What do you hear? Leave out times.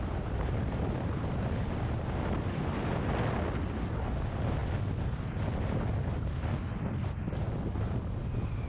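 Wind buffeting the microphone of a camera riding on a moving vehicle: a steady, heavy low rush mixed with road noise.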